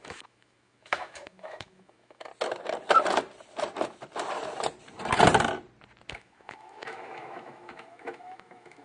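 Videocassette pushed into an Audiovox VBP 2000 portable VCR: a clatter of plastic clicks and knocks as the tape goes into the slot, then the player's loading mechanism whirring with a faint steady whine from about seven or seven seconds in.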